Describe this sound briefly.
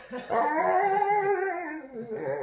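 Malamute making spooky, wavering howling calls, two long ones.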